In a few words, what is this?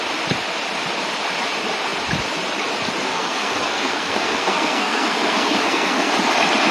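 stream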